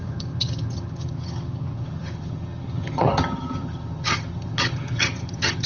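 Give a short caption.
Hand-twisted salt and pepper grinder.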